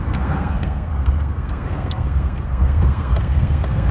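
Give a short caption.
Turbo diesel pickup truck driving, its engine and road noise a steady low rumble heard from inside the cab.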